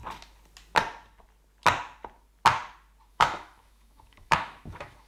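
Silicone pop-it fidget toy having its bubbles pressed one by one, each giving a sharp pop, roughly one a second with a few fainter pops between.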